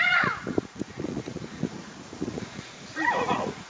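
Two short, high-pitched vocal cries from people play-wrestling: one near the start, falling in pitch, and another about three seconds in. Between them comes irregular scuffling on grass.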